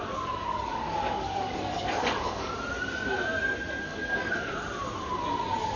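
Emergency vehicle siren wailing. Its tone slides slowly down, sweeps quickly back up about one and a half seconds in, holds, then slides slowly down again, with crowd voices in the background.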